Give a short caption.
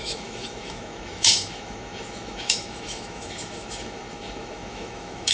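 Kizer Mad Tanto folding knife's blade action clicking.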